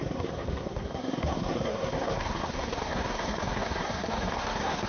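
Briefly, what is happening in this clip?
Helicopter in flight, heard on board: a steady rotor and engine noise with a thin high whine over it.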